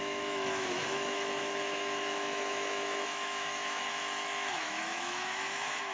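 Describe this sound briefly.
Dodge Charger doing a burnout: the engine revs up and is held at high revs while the rear tires spin.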